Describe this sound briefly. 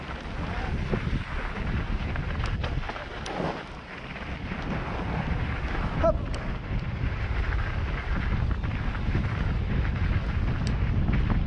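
Wind buffeting the microphone of a camera on a downhill mountain bike riding fast down a dirt trail, with the steady rumble of the tyres and scattered rattles and knocks from the bike over bumps.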